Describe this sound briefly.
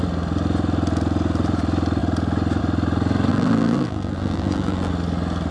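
1994 Honda XR650L's single-cylinder four-stroke engine running as the bike is ridden.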